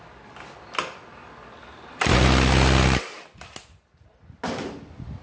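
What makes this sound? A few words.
impact wrench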